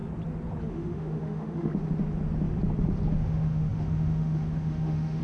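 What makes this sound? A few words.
boat engine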